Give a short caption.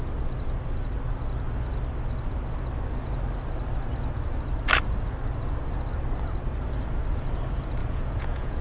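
Rural outdoor ambience at dawn: a steady low rumble under a continuous, high, finely pulsing insect trill.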